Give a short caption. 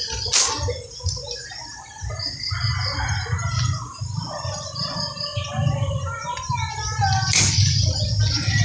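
Bypass pruning shears snipping ficus branches.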